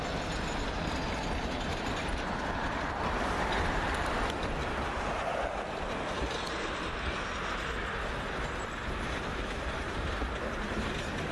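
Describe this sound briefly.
Freight train rolling past.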